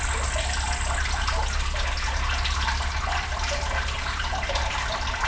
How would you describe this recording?
soundscape from the edge of old soviet dam